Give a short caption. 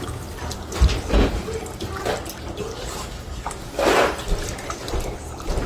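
Silicone whisk stirring a thin beef-broth sauce in a pot, with wet sloshing and irregular soft taps of the whisk against the pot. A low steady hum runs underneath.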